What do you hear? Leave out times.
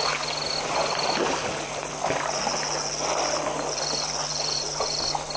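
A herd of African elephants drinking and moving at a waterhole: scattered splashes and scuffs of feet and trunks.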